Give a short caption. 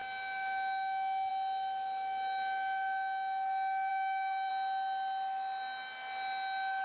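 Federal Signal 2001-SRN rotating electromechanical warning siren sounding the steady Full Alert tone. The pitch holds constant while the loudness swells and dips slightly as the horn rotates.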